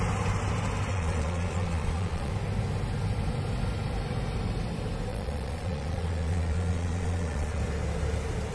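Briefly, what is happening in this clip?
Claas Lexion combine harvester running steadily while harvesting maize, its engine and threshing machinery making a continuous hum.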